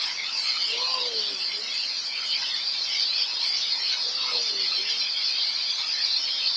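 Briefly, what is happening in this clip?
Hailstones falling thickly onto a paved street, a dense steady crackle of countless small impacts.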